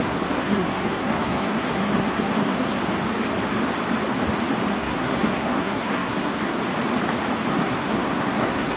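Steady rush of flowing water, with an even, unchanging level.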